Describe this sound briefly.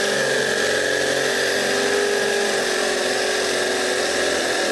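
Craftsman brushless cordless hammer drill boring into a concrete block with a 1/2-inch masonry bit, running steadily under load with a constant motor whine throughout.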